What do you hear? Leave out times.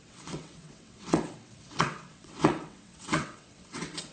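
Kitchen knife chopping squid on a wooden cutting board.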